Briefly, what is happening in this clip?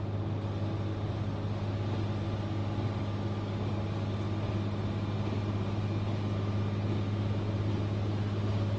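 Steady drone of a JR Shikoku 1000 series diesel railcar's engine.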